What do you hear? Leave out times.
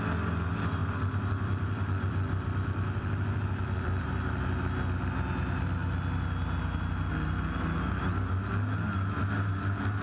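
Multicopter drone's electric motors and propellers whirring in flight: a steady multi-tone hum whose pitch wavers slightly now and then.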